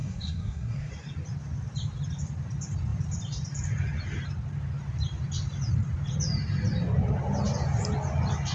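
Small birds chirping in short, scattered high calls, over a steady low rumble.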